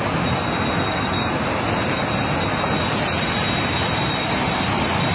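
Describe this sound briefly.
Muddy water gushing out of a large outlet and churning into a concrete channel: a steady rushing noise.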